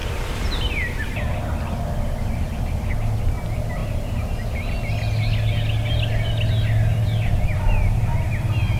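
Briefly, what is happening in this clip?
Wild turkeys gobbling amid a dawn chorus of many small songbirds chirping and trilling, over a steady low hum.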